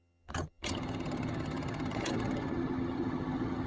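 A short burst about half a second in, then a steady, fast mechanical clatter over a low hum, with a sharp click a little after two seconds.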